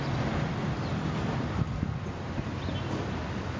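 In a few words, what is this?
traffic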